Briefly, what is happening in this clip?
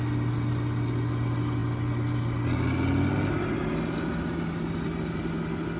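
John Deere 9650STS combine running under load while threshing soybeans: a steady diesel drone with the rush of the threshing machinery.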